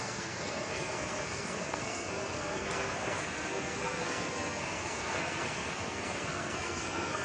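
Mall escalator running as it is ridden: a steady mechanical rumble from its moving steps and drive.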